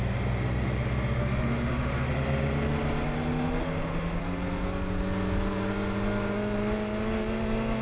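BMW motorcycle engine pulling hard under acceleration, its pitch rising slowly and steadily as the bike gathers speed in one gear, over a steady rush of noise.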